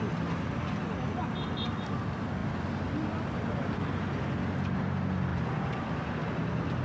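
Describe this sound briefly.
Steady city street traffic noise: cars running and passing on a busy road, a constant din.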